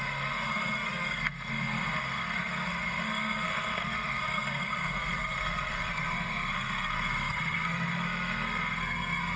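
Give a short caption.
Harley-Davidson Heritage Softail's V-twin engine running at a steady cruise, mixed with road and wind noise, picked up by a camera mounted low beside the front wheel.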